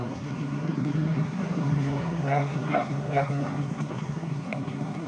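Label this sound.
dog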